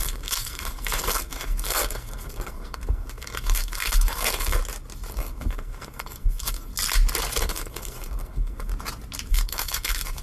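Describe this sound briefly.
Foil trading-card pack wrappers being torn open and crinkled by hand, in irregular crackling rustles that come and go.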